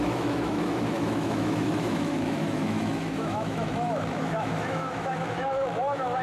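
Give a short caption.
A pack of racing go-karts' small single-cylinder engines buzzing together as the field laps the track, their pitches rising and falling as the karts go through the turns.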